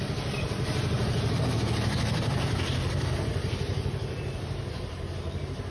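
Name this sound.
vehicle engine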